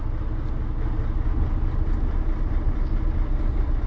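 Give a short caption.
Mercedes-Benz truck's diesel engine idling steadily, a low even rumble with a slight pulse.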